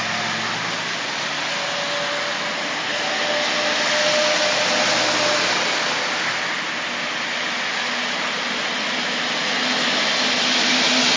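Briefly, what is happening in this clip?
Motorway traffic: a steady wash of tyre and engine noise.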